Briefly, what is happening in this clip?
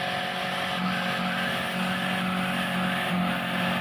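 Off-road pickup's diesel engine held at high revs under heavy load, grinding through a mud pit and pouring black smoke.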